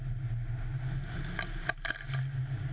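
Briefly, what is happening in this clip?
Wind rumbling steadily on a GoPro Hero3's microphone as a skier descends, with skis hissing and scraping over snow and scattered knocks and clicks.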